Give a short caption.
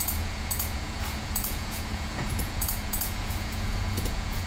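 About a dozen scattered clicks from a computer mouse and keyboard at irregular spacing, over a faint steady low hum.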